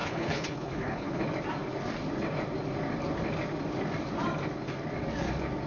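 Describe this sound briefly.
Automatic wall rendering machine running on its mast, a steady mechanical noise with a few sharp knocks.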